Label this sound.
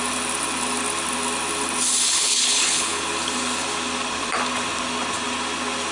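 sizzling butter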